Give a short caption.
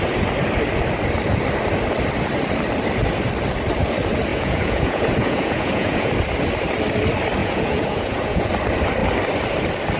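Small waves breaking and washing up onto a sandy beach: a steady rush of surf with a low rumble beneath it.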